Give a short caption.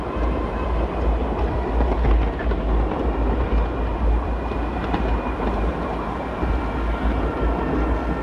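Ride-on miniature railway train running along the track: a steady rumble of wheels on rail with a thin, steady whine and occasional clicks over rail joints.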